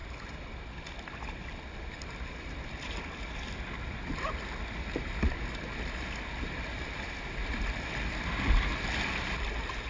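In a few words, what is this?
river water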